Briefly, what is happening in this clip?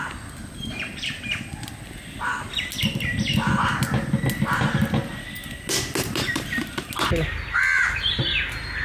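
Birds calling outdoors: repeated short, arched calls throughout.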